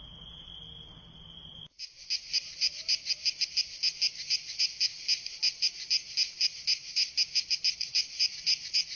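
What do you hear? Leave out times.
Crickets chirping in a steady chorus.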